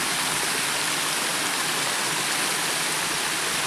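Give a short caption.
Waterfall and cascading mountain stream rushing over rock.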